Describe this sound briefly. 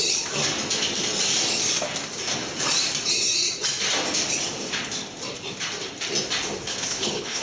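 A pen of piglets squealing and grunting, with a continual clatter of trotters on metal grating and wire mesh as a piglet climbs the pen wall.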